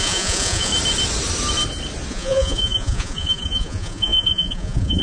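A shuttle bus's air system lets out a loud hiss that cuts off suddenly about one and a half seconds in. It is followed by a high warning beep repeating a little faster than once a second, over the bus's low steady rumble.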